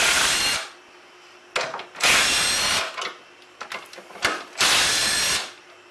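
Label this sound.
power drill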